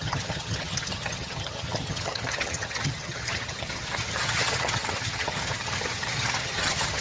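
Wildfire burning through dry grass and brush: a steady hiss with many sharp crackles and pops, a few louder pops near the end.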